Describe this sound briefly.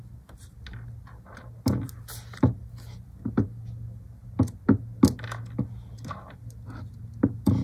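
A plastic screen-protector alignment tray being set over a phone and pressed down. Irregular light clicks and taps of plastic are heard.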